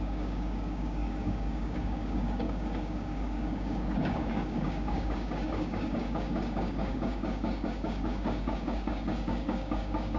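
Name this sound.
excavator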